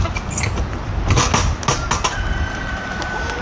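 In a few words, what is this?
garbage can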